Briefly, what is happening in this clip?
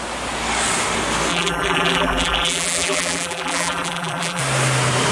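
Tour coach driving past.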